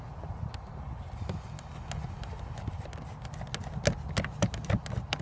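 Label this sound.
clicks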